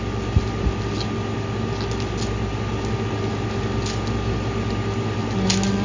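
Steady hum of a running household appliance with a thin steady tone through it, and a few light clicks of jewelry being handled.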